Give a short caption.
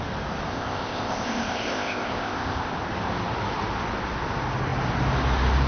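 Road traffic.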